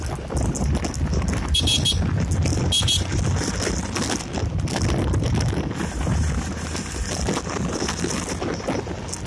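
Wind buffeting the microphone over the running single-cylinder engine of a Yamaha Gladiator motorcycle riding through traffic. Three short high-pitched sounds cut in, about one and a half seconds in, about two and a half seconds in, and near the end.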